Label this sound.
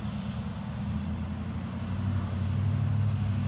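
vehicle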